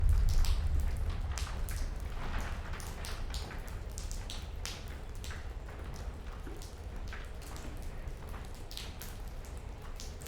ex Soviet military base, Vogelsang - rain drops inside garage
garages near magazin bulding, rain dripping from the ceiling
(SD702, MKH8020)